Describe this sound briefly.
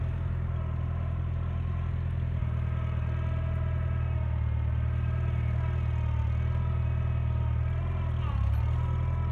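Old farm tractor's engine running steadily, a constant low drone.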